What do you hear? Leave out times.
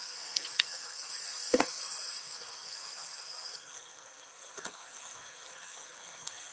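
Steady high-pitched chorus of forest insects.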